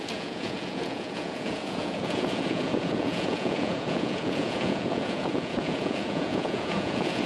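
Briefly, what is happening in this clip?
Storm-force wind buffeting a stationary car, with rain hitting the bodywork and glass, heard from inside the cabin.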